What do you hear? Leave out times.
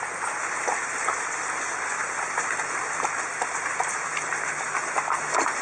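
Samoyed dog eating meat chunks from a plastic bowl.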